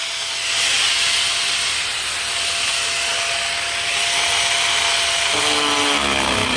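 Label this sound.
angle grinder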